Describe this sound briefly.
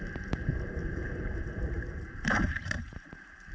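Underwater sound around a freediver's speargun: a steady hum holding a low and a higher tone, broken by scattered knocks and splashy bursts.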